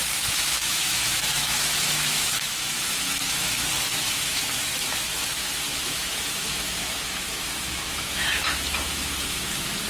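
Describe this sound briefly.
Sliced onions sizzling in hot oil in a kadai just after being tipped in, stirred with a wooden spatula that knocks now and then against the pan.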